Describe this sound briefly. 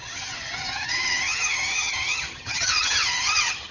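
Axial SCX24 micro crawler's brushed motor and gears whining as it drives, pitch rising and falling with the throttle.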